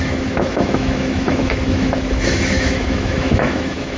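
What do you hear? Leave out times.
Pine slats and wooden blocks knocking and clattering against each other and the wooden bench top as they are set down and shifted by hand.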